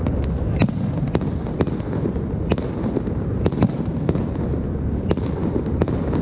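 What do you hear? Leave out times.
Fireworks going off continuously.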